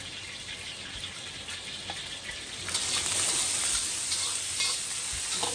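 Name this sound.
frying oil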